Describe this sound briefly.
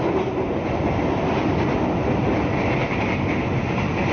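Interior running noise of a KRL electric commuter train at speed: a steady rumble of wheels on rail and the moving car.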